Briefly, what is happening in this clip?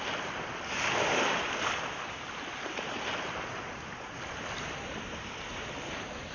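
Small sea waves breaking and washing up a pebble shore.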